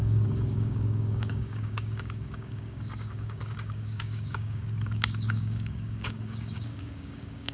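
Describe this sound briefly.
Campfire crackling with scattered sharp pops and clicks over a faint outdoor background.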